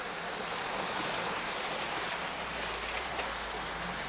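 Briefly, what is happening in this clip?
Off-road vehicle's engine running at low speed over a rough dirt trail, a steady low hum under constant road and rattle noise, heard from inside the cab.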